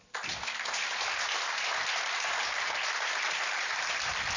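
Audience applauding: a dense, even clapping of many hands that starts suddenly just after the start and begins to thin out near the end.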